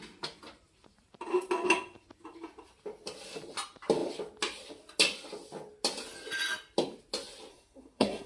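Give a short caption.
A metal ladle scraping and clanking against a large metal cooking pot as upma is stirred, in an irregular run of sharp clinks and scrapes.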